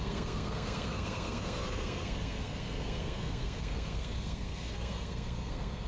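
Road traffic on a town street: a steady noise of cars with a strong low rumble.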